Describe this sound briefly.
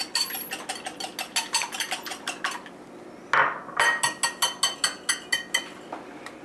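A metal whisk beating eggs in a ceramic bowl.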